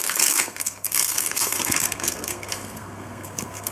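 A foil trading-card packet being torn open and crinkled in the hands, a dense crackling that fades after about two and a half seconds as the cards are slid out.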